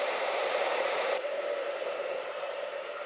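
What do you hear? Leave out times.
Handheld hair dryer blowing steadily at full power with a strong hum at its core.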